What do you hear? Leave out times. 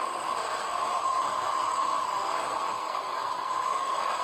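Car driving along a paved road, recorded from inside: steady road and engine noise.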